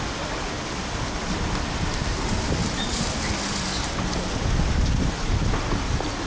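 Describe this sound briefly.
Steady rushing of river water spilling over a low weir in a narrow concrete channel.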